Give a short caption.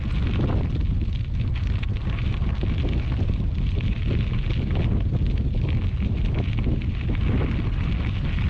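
Wind buffeting the microphone of a camera on a moving bicycle: a loud, steady rumble with a rushing hiss above it.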